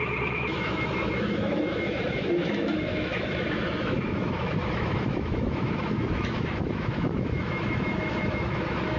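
Hydraulic excavator's diesel engine running loudly and steadily while its boom and bucket are worked.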